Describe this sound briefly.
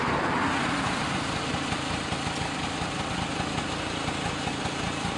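Vehicle engine idling steadily with a fast even pulse.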